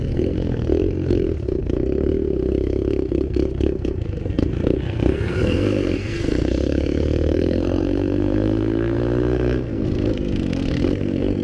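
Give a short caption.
Dirt bike engine running hard under throttle, its pitch rising and falling again and again with a few sudden drops.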